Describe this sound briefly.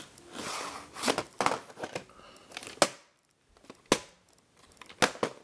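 A VHS tape and its case handled close to the microphone: scattered sharp clicks and knocks.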